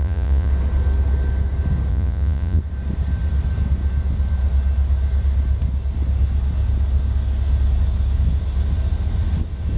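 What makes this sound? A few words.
train horn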